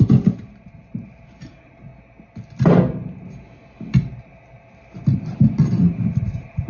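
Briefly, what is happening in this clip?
Chinese cleaver chopping through a yellowtail head on a plastic cutting board.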